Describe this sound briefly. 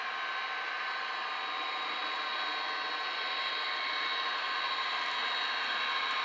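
HO scale model diesel locomotives running along the layout track: a steady whir of small motors and wheels on rail.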